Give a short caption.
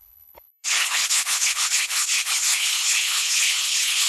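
Sandpaper on a hand block scrubbing back and forth over the underside of a cured cast concrete sink, flattening its bumpy surface.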